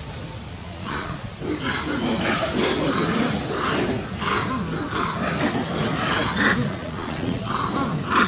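A troop of macaques calling, with many short overlapping calls, some low and some high-pitched. They grow much busier about one and a half seconds in.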